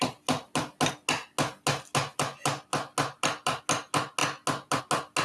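A claw hammer tapping a small nail into a piece of wood in a steady rhythm of quick taps, about four a second.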